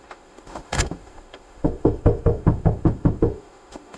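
Knuckles knocking on a front door: one sharp knock about a second in, then a quick run of about eight knocks at roughly five a second.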